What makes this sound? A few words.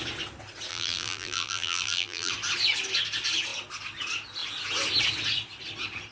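bird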